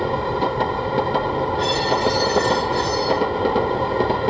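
Soundtraxx Tsunami sound car decoder playing its railcar generator sound through the model boxcar's small speaker: steady running, with a brief brighter hiss about one and a half seconds in.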